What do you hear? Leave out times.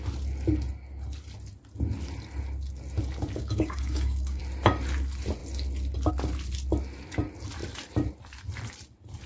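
Chicken drumsticks being mixed by hand in a wet marinade in a glass bowl: irregular squelching with small knocks of the pieces against the glass.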